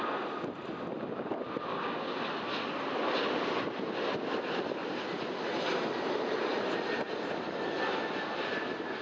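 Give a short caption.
Jet engines of a Boeing 777 airliner at climb power just after takeoff, passing overhead: a broad, steady rushing roar with a faint whine on top.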